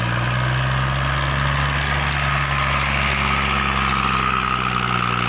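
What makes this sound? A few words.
tractor engine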